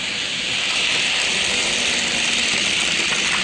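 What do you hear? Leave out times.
N scale model trains running on the layout track close to a rail-level microphone: a steady, high-pitched mechanical running noise of small motors and wheels on rail.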